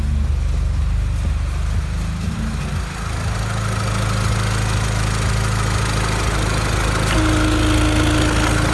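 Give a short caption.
Opel Signum's 2.2-litre Z22YH four-cylinder petrol engine idling steadily.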